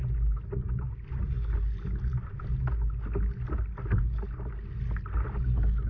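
Wind buffeting the microphone in a steady low rumble, with choppy water lapping and slapping against a kayak hull and scattered small knocks.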